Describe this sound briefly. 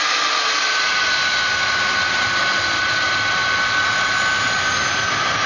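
Rolls-Royce Avon Mk 1 turbojet starting on its cartridge starter.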